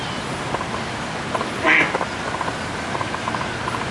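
A duck quacks once, short and loud, about two seconds in.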